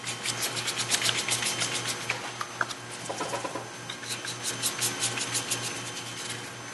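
Paintbrush stroked back and forth over paper, a faint run of quick brushing strokes, a little louder near the end.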